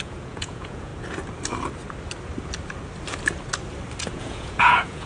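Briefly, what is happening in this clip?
Eating sounds: scattered small clicks and smacks of chewing.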